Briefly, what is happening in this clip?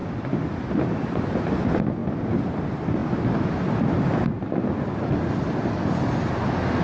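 Aerial firework shells bursting in a continuous barrage: a dense rumble and crackle.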